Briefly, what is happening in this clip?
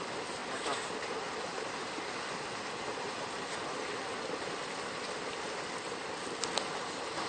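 Steady outdoor background rush with no clear single source. Short sharp clicks break it.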